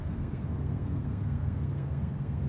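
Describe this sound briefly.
Motor launch engine running steadily at cruising speed, a low even drone.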